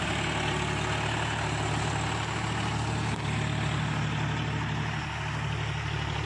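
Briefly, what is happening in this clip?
John Deere 5045 D tractor's three-cylinder diesel engine running steadily under load, pulling a loaded trailer.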